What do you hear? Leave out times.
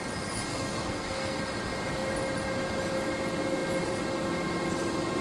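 Loaded freight train of open coal wagons rolling slowly past.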